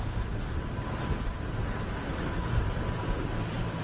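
Wind buffeting the microphone over breaking surf and the rush of a boat's wake, with the low steady drone of a crew boat's engines that grows stronger about halfway through.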